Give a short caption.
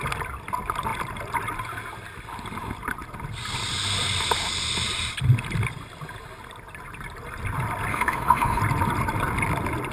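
A diver breathing underwater through a scuba regulator.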